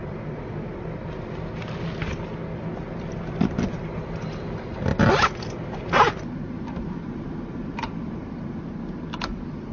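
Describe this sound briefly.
Camping gear being handled.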